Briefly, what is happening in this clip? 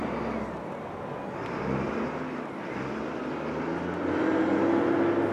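A motor vehicle's engine running close by.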